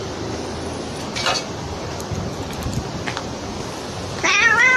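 Kitten's short, loud cry, rising then falling in pitch, near the end, uttered while two kittens scuffle, a spat among the kittens. A brief short noise comes earlier, about one and a half seconds in.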